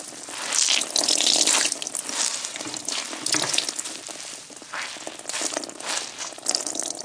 mop squeeze water drops into plastic bucket
recorded with Sony PCM-D50, Tascam DAP1 DAT with AT835 stereo mic, or Zoom H2
drops, into, bucket, mop, water, squeeze, plastic